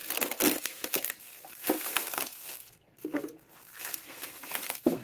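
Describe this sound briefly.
Clear plastic wrapping crinkling in irregular crackles as hands pull it off a heavy machine.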